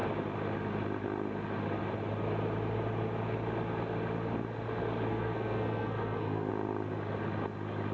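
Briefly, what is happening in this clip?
Cessna 172 Skyhawk's piston engine and propeller droning steadily inside the cabin at approach power, with small shifts in pitch now and then.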